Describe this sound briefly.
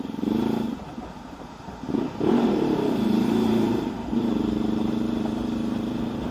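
A 2019 Honda CB500X's parallel-twin engine through a Mivv Suono aftermarket exhaust, heard from the rider's seat. It revs up and eases off several times, its pitch rising and falling.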